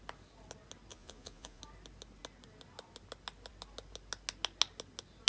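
Green-cheeked conure making a rapid series of soft clicks with its beak and tongue, about five a second, getting louder toward the end.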